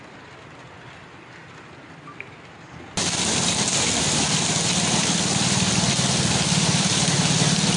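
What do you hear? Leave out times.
Heavy rain pouring down onto a street at night, a dense steady hiss.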